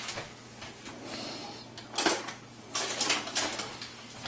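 A plastic snack-chip bag being handled and worked at while someone tries to tear it open: intermittent crinkling, with a sharp knock about two seconds in. A low steady hum runs underneath.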